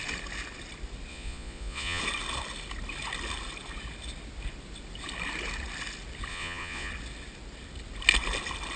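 Kayak paddle strokes in river water: soft splashing and dripping that swells about every three seconds, over a low wind rumble on the microphone.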